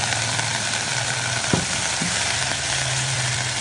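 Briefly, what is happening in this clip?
Curry leaves sizzling in hot oil in a saucepan.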